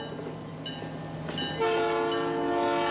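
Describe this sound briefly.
Diesel switcher locomotive sounding two long blasts on its horn.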